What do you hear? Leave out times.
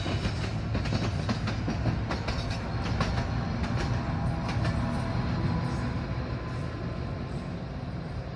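A train rolling by on the rails: a steady low rumble.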